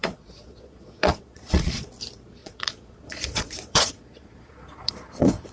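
Fried chicken being torn apart by hand and chewed: short, irregular crackles and crunches of the crispy coating about once a second. A few much louder knocks come near the end.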